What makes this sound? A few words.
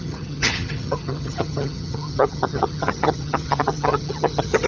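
chicken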